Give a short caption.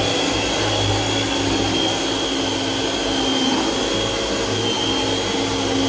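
Simple electric mixer running steadily, its beaters whipping a partly frozen green-corn ice cream base in a large bowl. A steady high whine rides over the motor hum.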